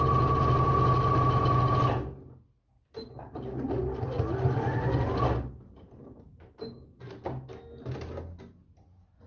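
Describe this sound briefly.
bernette b38 computerised sewing machine stitching fabric.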